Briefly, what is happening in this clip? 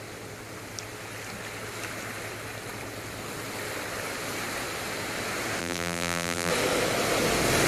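Ambient meditation sound piece.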